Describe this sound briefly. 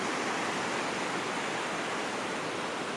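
Steady wash of small waves breaking and running up a sandy shore.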